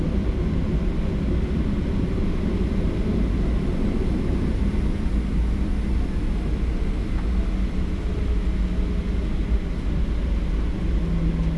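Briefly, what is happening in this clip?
Boeing 737-800's CFM56-7B jet engines running at taxi power as the airliner rolls along the taxiway, heard from inside the cabin: a steady low rumble with a low hum that shifts slightly in pitch.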